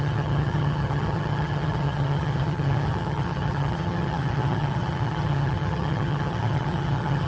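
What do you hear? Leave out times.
Diesel multiple unit idling at the platform: a steady low engine hum with a few steady whining tones above it.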